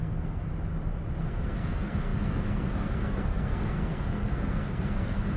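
Four 120 mm radiator fans of an Arctic Liquid Freezer 240 all-in-one CPU water cooler, mounted in push-pull, running under CPU load with a steady rush of air and a low hum. About one and a half seconds in they speed up for the overclocked load: the hum rises in pitch and the rush gets louder.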